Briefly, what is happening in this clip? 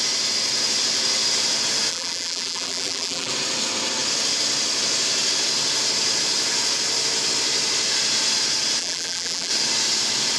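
Shop Fox W1729 bandsaw running and cutting through a yellow cedar plank to rough out a paddle blank.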